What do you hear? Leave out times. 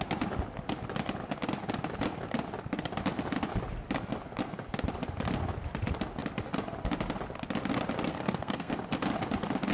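Aerial firework shells bursting in a rapid, continuous barrage, many bangs and crackles overlapping with no pause between them.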